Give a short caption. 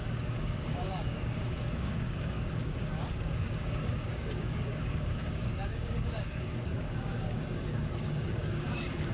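Bus diesel engine under load, heard from inside the cabin at highway speed.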